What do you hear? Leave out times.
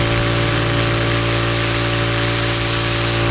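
Gas pressure washer engine running steadily under the hiss of the high-pressure spray from the wand.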